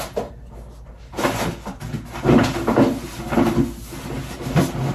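Rummaging and handling noises: a run of irregular rustles and soft knocks as shopping items are set down and pulled out, starting about a second in.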